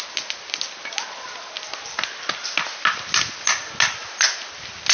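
A series of sharp cracks or snaps. Faint ticks at first, then from about two and a half seconds in they get much louder and come about two or three a second.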